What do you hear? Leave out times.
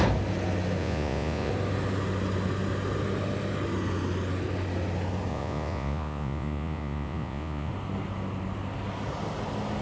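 Diesel engines of heavy earthmoving machinery running steadily.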